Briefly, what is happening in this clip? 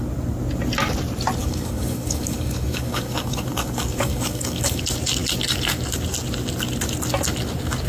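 Pet rabbit chewing fresh cilantro.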